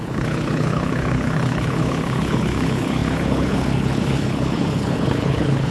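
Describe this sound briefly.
Street traffic: motorcycle and motorcycle-tricycle engines running steadily along the road.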